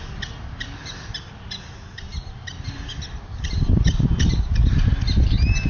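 Many short, sharp chirping calls repeating rapidly from a prairie dog colony or birds, with a couple of arching whistled glides about five and a half seconds in. Beneath them, low wind rumble on the microphone grows louder about three and a half seconds in.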